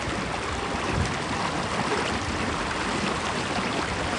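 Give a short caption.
Soft, steady ambience of gently moving water, an even wash with a low rumble beneath it.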